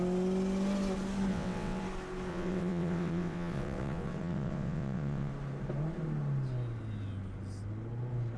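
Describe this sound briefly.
Mazdaspeed 3's turbocharged 2.3-litre four-cylinder heard from inside the cabin while driving.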